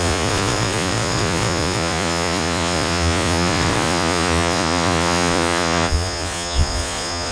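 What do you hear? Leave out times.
Steady wind rushing over the microphone at the shore, with a low hum that comes and goes and a faint high drone.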